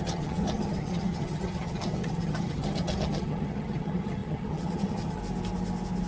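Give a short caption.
Hand scrubbing inside a degreased cast-iron LM7 5.3L V8 engine block: irregular rasping strokes of a brush on the metal, over a steady low hum.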